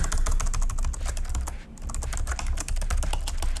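Computer keyboard keys being typed in quick succession, with a brief pause about two seconds in.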